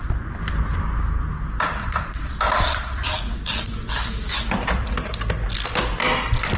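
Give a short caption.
Socket ratchet wrench worked in quick back-and-forth strokes, its pawl clicking as bolts at a motorcycle's front wheel are tightened.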